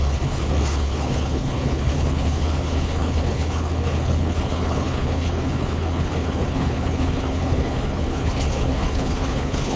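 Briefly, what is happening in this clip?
Scania single-deck bus's diesel engine pulling hard under acceleration, heard from the rear seats.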